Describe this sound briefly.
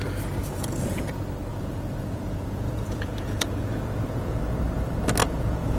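Toyota Camry V6 engine idling steadily, heard from inside the cabin, with a few light plastic clicks from the climate-control panel as the fan knob is turned and the A/C button pressed.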